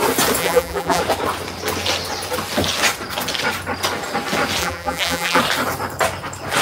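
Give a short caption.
Alaskan Malamute puppy panting close by, in short breathy puffs at irregular intervals.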